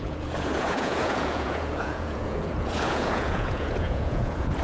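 Small waves washing in over a pebble shoreline in repeated surges, with wind buffeting the microphone.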